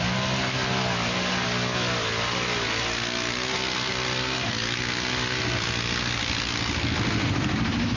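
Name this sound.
ATV engine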